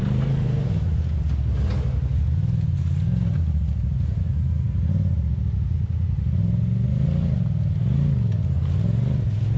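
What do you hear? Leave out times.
Side-by-side UTV engine revving up and down in repeated throttle blips while rock crawling up a slick creek-bed trail.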